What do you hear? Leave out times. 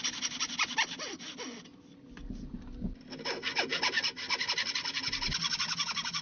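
Handsaw cutting by hand into a squared timber post: a fast, steady rasp of saw strokes through the wood, broken by a few short pauses.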